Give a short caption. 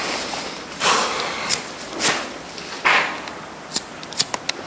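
Footsteps crunching on gritty debris.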